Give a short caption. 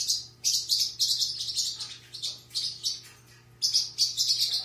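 Young parrot calling loudly in rapid, repeated high-pitched bursts while being held and restrained for a nail clip.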